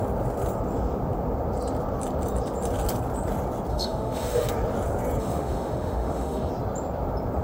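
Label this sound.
great tit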